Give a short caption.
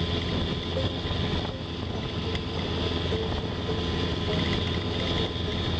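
70 hp Evinrude outboard motor running steadily at high speed, pushing a small boat hard across the water, with wind buffeting the microphone and the wake rushing behind. It is being run fast to check that its fuel pump, adjusted by tightening its centre screw, keeps picking up fuel, and it holds speed without faltering.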